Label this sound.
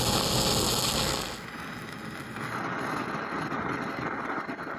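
welding arc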